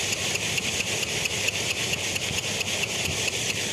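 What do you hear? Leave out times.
Groundnut thresher running steadily under load, a loud continuous machine din with a fast, even clatter as the threshed peanut vines pass through it.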